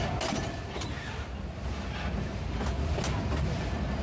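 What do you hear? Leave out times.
Narrow-gauge steam train rolling along the track: a steady rumble broken by sharp knocks and clanks.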